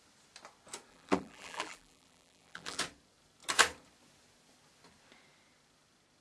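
A cassette being loaded into the front compartment of a 1977 Benytone MCD 3000 cassette deck: a run of sharp plastic clicks and clacks from the cassette door and the cassette, the loudest about four seconds in, then a few faint ticks.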